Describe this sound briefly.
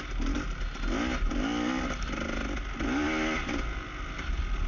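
Dirt bike engine heard from on board, revving up and down repeatedly as the rider works the throttle along a rutted trail.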